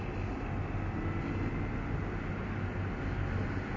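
Steady background noise: a low hum with a faint even hiss, unchanging and with no distinct events.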